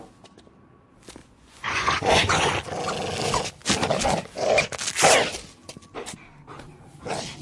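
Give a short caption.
A dog growling and barking in bursts as it tugs at a toy.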